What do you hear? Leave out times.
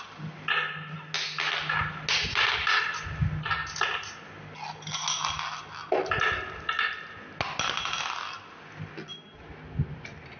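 Glass marbles clicking and clinking as they are set by hand, one after another, into the carved cups of a wooden marble run track and knock against the marbles already there, in irregular clusters of sharp clicks.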